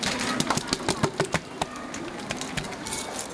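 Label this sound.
knife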